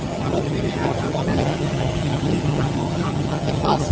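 Several people talking in the background over a steady low rumble of street traffic.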